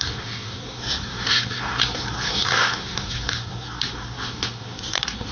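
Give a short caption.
Small plastic Beyblade part handled on a wooden table.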